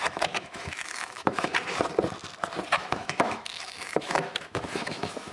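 Self-adhesive sealing flap of a cardboard mailing box being peeled open: an irregular run of crackles and small rips as the glued strip pulls away from the cardboard.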